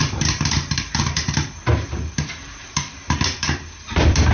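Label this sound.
popcorn popping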